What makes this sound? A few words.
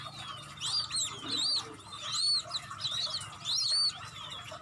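chicks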